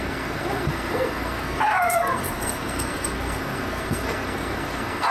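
A dog barking: two loud barks, each falling in pitch, about one and a half seconds in and again near the end.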